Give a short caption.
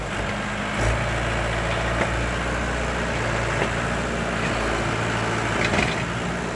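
Swaraj tractor's diesel engine running steadily while hauling a trailer loaded with bricks.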